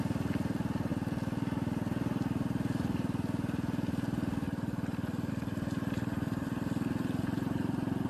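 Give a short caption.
Motorcycle engine running steadily while riding along a dirt track.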